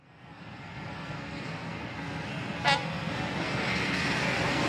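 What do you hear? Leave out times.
Train passing close by: a dense rumble of locomotive and wheels on rails builds up and peaks mid-way.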